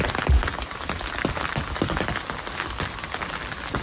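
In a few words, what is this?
rain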